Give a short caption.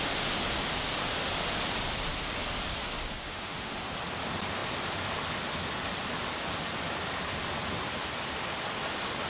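Thunderstorm downburst: heavy rain and strong wind through trees, a loud, steady rushing noise.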